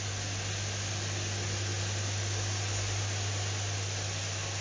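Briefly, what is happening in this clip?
Factory machinery running steadily: a constant low hum with an even hiss over it.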